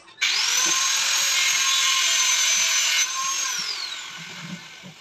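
Electric drill motor spinning up suddenly to a high, steady whine, running free for about three seconds, then released and winding down with a falling pitch.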